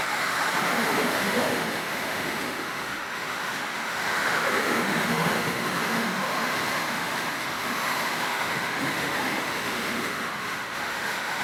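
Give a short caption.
Distler H0 battery-powered toy train running round its track: the small electric motor whirring and the wheels rattling over the rails in a steady run, growing louder and fainter as the train circles.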